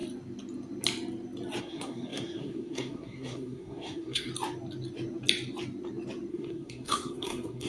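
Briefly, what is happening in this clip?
Close-up chewing and wet mouth sounds of someone eating rice and thin chicken curry by hand, with scattered small clicks and ticks, over a steady low hum.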